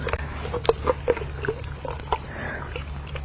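A horse mouthing a dewormer paste syringe held in its mouth: a string of irregular wet smacks and clicks as it licks and chews on the tube.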